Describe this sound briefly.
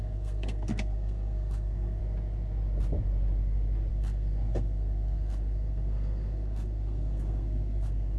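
A 2019 Subaru WRX STI's turbocharged 2.5-litre flat-four idling, heard from inside the cabin as a steady low hum while the car backs slowly out.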